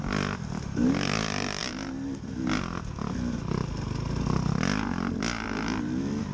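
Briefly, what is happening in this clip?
KTM 300 two-stroke dirt bike engine revving up and down over and over as the throttle is worked on a rough trail, with frequent short knocks and rattles from the bike over bumps.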